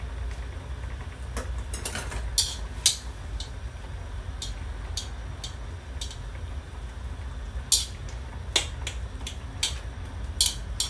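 Chopsticks knocking and scraping against a metal wok as instant noodles and greens are stirred in broth: irregular light clicks and taps over a steady low rumble.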